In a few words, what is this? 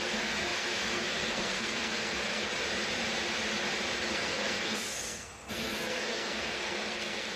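static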